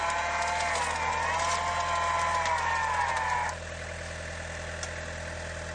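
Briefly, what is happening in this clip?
Winch motor whining under load while pulling a bogged 4x4 out of mud, its pitch wavering.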